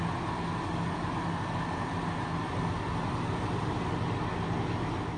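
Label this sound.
car engine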